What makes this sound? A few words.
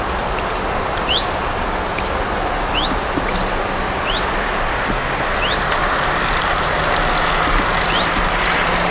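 bird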